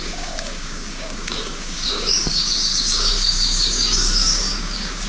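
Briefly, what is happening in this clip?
Small birds chirping.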